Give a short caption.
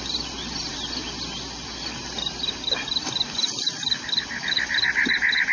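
Crickets chirping in a steady, evenly pulsed rhythm.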